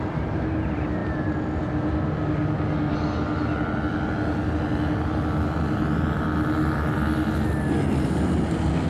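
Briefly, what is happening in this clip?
Electric motors and propellers of a large four-engine RC model Hercules aircraft running with a steady drone.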